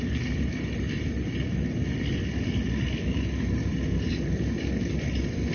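Battery-powered RailKing model train running along the track: a steady low rumble with a thin high hum over it, the motor working on a nearly flat battery.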